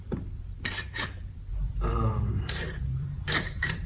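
Hand tools (screwdrivers and pliers) clicking against each other and rubbing as they are handled and slid back into the pockets of an electrician's tool belt pouch: several light, separate clicks.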